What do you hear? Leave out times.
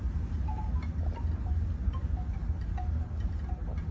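Wind rumbling steadily on the microphone.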